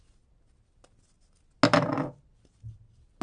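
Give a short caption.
Intermittent workbench handling noise: a steel frame being wiped with a tissue and self-adhesive felt pads peeled from their backing and pressed onto its feet, with small clinks and rustles.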